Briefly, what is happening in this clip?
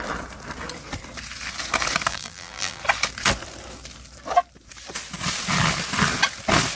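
A soapy sponge squeezed by gloved hands in thick suds.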